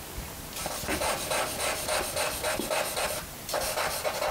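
A charcoal stick scratching over drawing paper in a run of quick, short strokes. It is faint, and the strokes start about half a second in.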